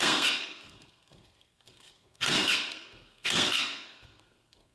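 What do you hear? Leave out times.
Staples being driven through carpet tile into a painted wooden stair.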